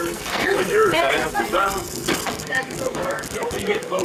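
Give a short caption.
Indistinct talk and chatter of adults and a small child in a room.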